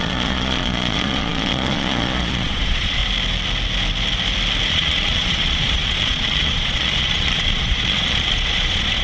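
Cruiser motorcycle's engine running hard at speed, heard from a handlebar-mounted camera with heavy wind rushing over the microphone. The engine's steady tone drops away under the wind about two seconds in.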